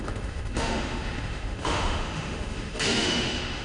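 Steady hiss of a badminton hall's room noise, with a few soft thuds of play on the court.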